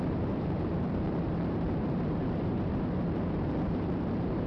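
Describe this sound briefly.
Airbus A320's jet engines at takeoff thrust, heard from inside the cabin during the takeoff roll down the runway: a loud, steady noise with a low hum under it.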